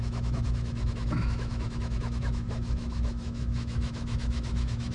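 Microfiber towel rubbed back and forth over a fabric-covered sun visor, a steady scrubbing, as a cleaner works stains out of the cloth. A faint steady hum runs underneath.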